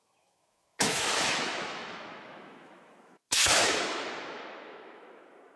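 .243 Tikka T3 Lite bolt-action rifle fired twice, about two and a half seconds apart. Each shot cracks and its report fades slowly over about two seconds.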